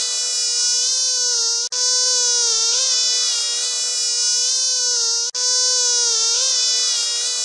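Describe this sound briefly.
Mosquito buzzing.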